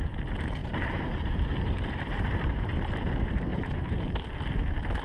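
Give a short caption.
Wind rushing over an action camera's microphone on a mountain bike going downhill, with the tyres rolling over a dirt trail and a few clicks and rattles from the bike.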